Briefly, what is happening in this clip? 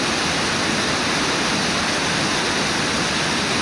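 Steady rush of river water pouring over falls and through rapids, an even, unbroken noise with no other sounds standing out.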